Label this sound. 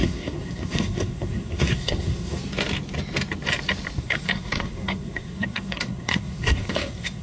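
screw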